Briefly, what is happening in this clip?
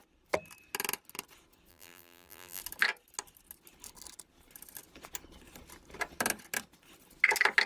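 Irregular metallic clinks and knocks of steel lathe parts being handled and tapped while the headstock of an old Meteor wood lathe is dismantled.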